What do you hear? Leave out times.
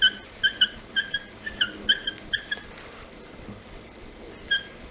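Whiteboard marker squeaking against the board as a wavy line is drawn.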